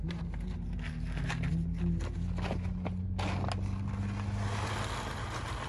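Scattered handling clicks, then whole coffee beans poured from a paper bag into the plastic cup of a blade coffee grinder, a dense steady rattle lasting about three seconds that stops suddenly near the end.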